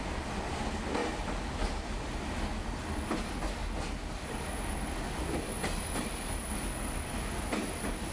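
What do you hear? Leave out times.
Train wheels rumbling and clicking over rail joints as the train rolls through a rail tunnel.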